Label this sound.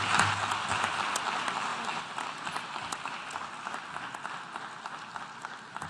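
applause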